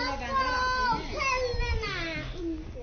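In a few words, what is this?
voice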